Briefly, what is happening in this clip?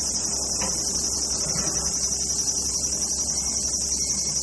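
Steady high-pitched chorus of singing insects, with a low steady hum underneath.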